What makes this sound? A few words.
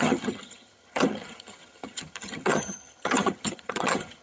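hammer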